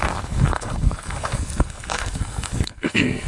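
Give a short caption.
Footsteps along an outdoor trail, a steady run of short steps under a constant low rumble.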